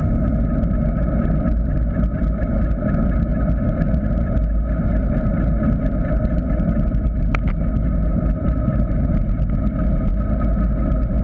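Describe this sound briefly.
Wind buffeting the microphone of a bike-mounted GoPro Hero 3 as a mountain bike descends a paved road at speed, a loud steady rumble over a steady hum from the tyres rolling on asphalt. A few sharp knocks come from bumps in the road.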